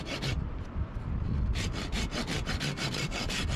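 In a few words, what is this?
hand saw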